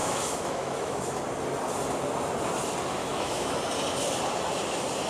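Fiber laser cutting machine cutting sheet metal: a steady loud rushing noise with repeated bursts of high hiss, starting right at the beginning.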